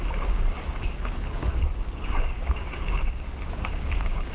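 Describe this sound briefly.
Kayak paddles dipping and splashing in calm water, with drips and a few sharp knocks, over a low rumble of wind on the microphone.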